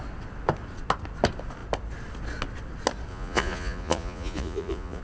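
Hurried footsteps and scuffling on paving, roughly two steps a second, over a low steady rumble, with a brief faint voice a little after four seconds in.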